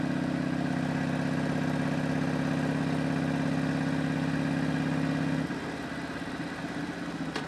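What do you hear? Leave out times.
Harley-Davidson Road Glide's V-twin engine running while riding.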